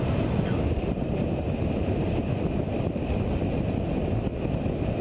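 Steady in-cabin noise of a Stage 2 tuned 2012 VW Jetta GLI with a turbocharged 2.0 TSI engine cruising at highway speed: engine drone mixed with tyre and wind noise, with no rise or fall in engine pitch.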